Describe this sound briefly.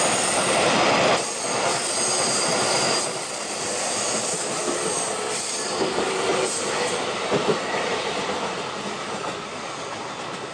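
EF64 electric locomotive hauling a long train of empty steel hopper wagons: the noise grows as it approaches.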